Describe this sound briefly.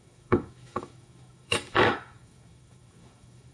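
Metal garlic press being handled while squeezing Play-Doh through it, clacking and knocking.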